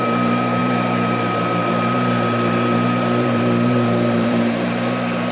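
1937 Premier Deluxe upright vacuum cleaner running on a rug, its ball-bearing General Electric motor and fully tufted brushroll sweeping and beating the pile. The sound is a steady motor hum with a thin high whine above it.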